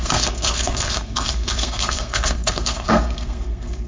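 Tarot cards being shuffled and handled: a run of quick papery flicks and taps, with one sharper slap of a card about three seconds in.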